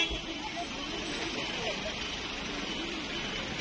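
Street noise from vehicles running, with people talking in the background. There is a brief low thump just after the start.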